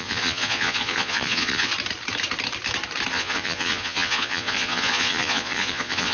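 Rain falling on an umbrella overhead: a dense, irregular run of small ticks that keeps up steadily.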